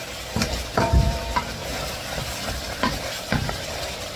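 Wooden spoon stirring chicken pieces in a steel wok, knocking and scraping against the metal several times over a steady sizzle from the cooking chicken.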